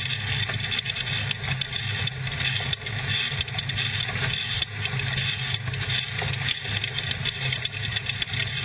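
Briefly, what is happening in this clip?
Off-road race truck's engine running hard under load at speed, heard from inside the cab, with the body and chassis rattling over the dirt.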